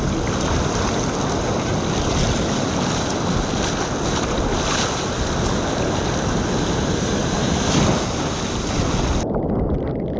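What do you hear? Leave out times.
Breaking waves and foaming whitewater washing around, heard right at the water's surface: a steady loud rush of surf with spray hiss.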